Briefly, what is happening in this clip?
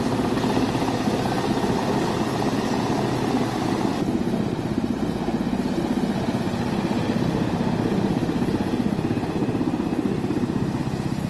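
Army transport helicopter hovering low and manoeuvring over a wet cricket field.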